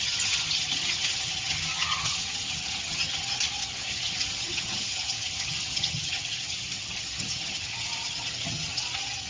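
Chopped onions frying in hot oil with cumin seeds in a steel kadhai: a steady sizzle with scattered crackles, settling a little as it goes.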